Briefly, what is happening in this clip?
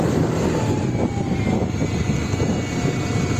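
Diesel engine of a Volvo city bus with Neobus bodywork pulling away and accelerating, its pitch climbing in several long rises and dropping between them as it goes up through the gears.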